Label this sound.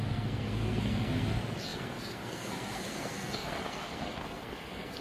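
car engine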